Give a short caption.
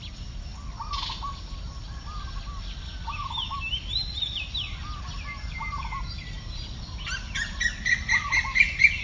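Birds calling.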